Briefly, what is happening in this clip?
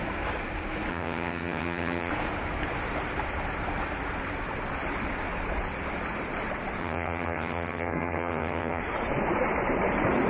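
Steady wash of water around a classic wooden electric motorboat under way.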